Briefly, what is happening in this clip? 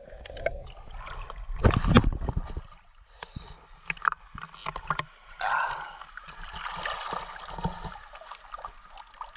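Water sloshing and gurgling against a camera moving in and out of the water beside a swimmer and a bodyboard, with scattered sharp clicks and knocks.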